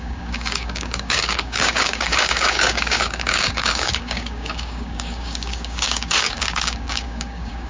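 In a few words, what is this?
packaging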